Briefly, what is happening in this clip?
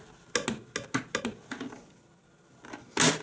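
Scattered plastic clicks, knocks and rattles from a Bosch MUM 4 kitchen machine being handled: the whisk being fitted, the swivel arm being moved and locked, and the rotary switch being turned.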